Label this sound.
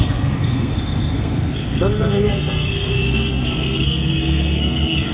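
motorcycle engine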